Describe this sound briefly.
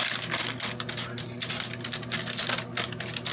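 Scissors scraping and tapping on parchment paper in quick, irregular clicks while gathering loose keef together, over a steady low hum.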